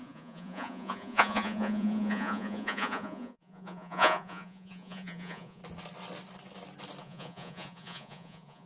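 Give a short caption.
Intermittent scraping and rubbing from hand work on a granite countertop, in short clusters of strokes with pauses between.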